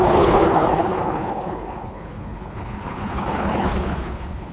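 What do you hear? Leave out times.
Diesel fire truck engines running.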